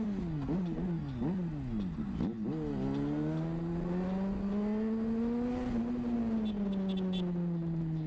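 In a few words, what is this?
motorcycle engine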